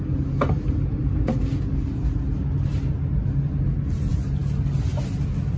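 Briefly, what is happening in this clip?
Steady low hum inside the passenger car of a Blues InterCity train.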